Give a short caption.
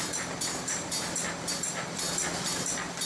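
Automatic folder gluer running at speed: a rapid, regular clacking of the feeding and folding mechanism over a steady motor hum.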